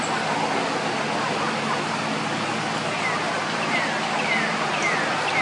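Osprey calling: a series of short, high, down-slurred whistled notes, about five of them at roughly one every half second from about three seconds in.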